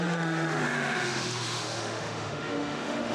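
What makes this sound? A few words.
race car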